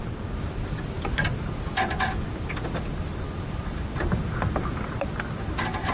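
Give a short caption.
Scattered small clicks and knocks from a bass being landed and unhooked by hand in a small boat, over a faint low rumble.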